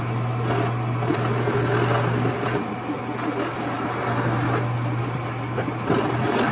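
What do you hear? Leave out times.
Hand-sanding the edge of a thin aluminium tab to take off its sharp edge: rasping rubbing strokes broken by a few short pauses, over a steady low hum.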